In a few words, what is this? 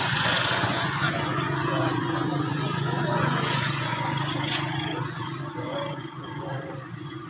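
engine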